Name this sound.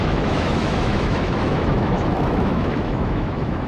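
explosion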